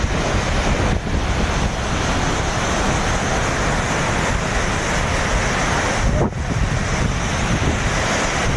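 Floodwater rushing out of a dam's open spillway gates and churning down the river below, a loud steady rush with wind buffeting the microphone.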